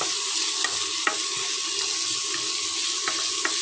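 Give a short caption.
Onion, tomato, green chilli and garlic pieces frying in oil in a non-stick pan for a tomato chutney: a steady sizzling hiss with occasional light clicks.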